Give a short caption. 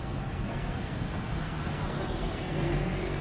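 Road traffic with a steady hum, and a motor vehicle passing close by.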